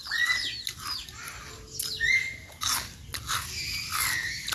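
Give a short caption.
A ginger-and-white cat chewing and crunching food crumbs, with many short, irregular crunches.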